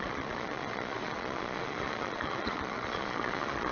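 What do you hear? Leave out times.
Shallow river water rippling and running over rocks, a steady rushing with a few faint ticks.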